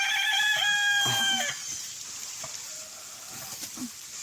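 A rooster crowing once: a single steady call of about two seconds with a small step in pitch partway through, then quiet with a few faint clicks.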